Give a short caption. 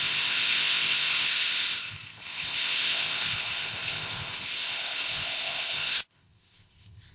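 Lego cylinder engine running at speed, its plastic pistons, shaft and gears making a steady rattling buzz as it spins a Lego drill-bit attachment.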